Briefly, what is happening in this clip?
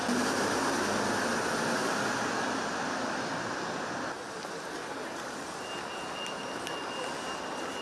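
City street ambience: road traffic passing and people talking in the background.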